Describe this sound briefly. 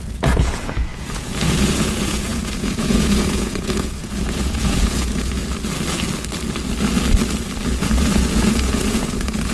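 Cloth-gloved hands crushing and rubbing a soft, buttery block of gym chalk. It crumbles and scrapes steadily, with a few sharp cracks.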